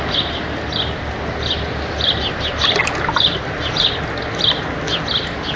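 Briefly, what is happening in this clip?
Sea water lapping and sloshing at the water's edge, a steady low wash.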